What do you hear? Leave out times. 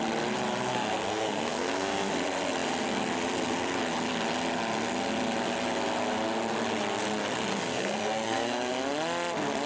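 Several demolition-derby compact cars' engines revving hard and falling back, many engine pitches rising and falling over one another without a break.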